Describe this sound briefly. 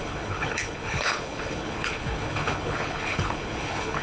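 A small cardboard product box being opened by hand: scattered light clicks and rustles of its flaps and insert as the bottle inside is taken out.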